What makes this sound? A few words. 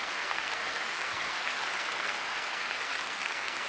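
audience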